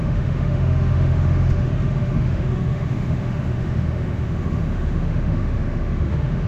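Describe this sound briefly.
Wright StreetDeck double-decker bus heard from the upper deck on the move.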